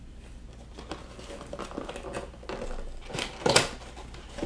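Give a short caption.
Action figure packaging, cardboard box and plastic, being handled and opened: rustling and crinkling with scattered sharp clicks and snaps, about a dozen through the stretch.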